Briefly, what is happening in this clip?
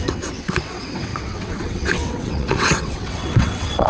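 Plastic helmet chin mount being fitted onto a full-face motorcycle helmet by hand: scattered light clicks and scrapes of plastic.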